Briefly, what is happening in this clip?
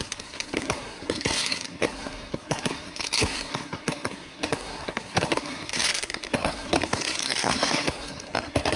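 Aerial fireworks going off in rapid, continuous succession: bangs, pops and crackling one after another.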